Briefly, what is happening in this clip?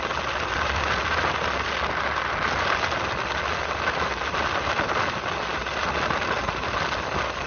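Steady road-traffic noise from a busy multi-lane highway alongside, mixed with wind noise from riding a bicycle.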